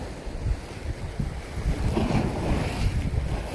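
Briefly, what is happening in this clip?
Wind buffeting the microphone with an irregular low rumble, over the wash of choppy sea waves, which swell up briefly a couple of times.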